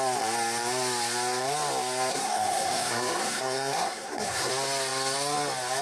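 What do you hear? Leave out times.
Two-stroke chainsaw engine running under load as it cuts into a coconut tree trunk, its pitch rising and falling as the chain bites.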